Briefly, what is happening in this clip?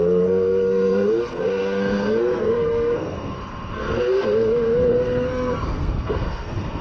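Mini motocross bike engine heard from on board, revving up and dropping back over and over as the rider accelerates, shifts and rolls off around the track, with wind rushing over the microphone.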